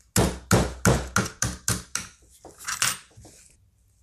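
Rubber-headed mallet tapping a takedown pin out of a CYMA Sport AR-47 airsoft rifle's receiver: about nine sharp knocks, roughly three a second, the last two lighter.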